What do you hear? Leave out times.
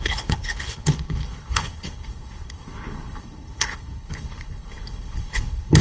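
Small wooden kit parts and a clear plastic disc being handled and fitted together: scattered light clicks and scrapes, with two sharper snaps.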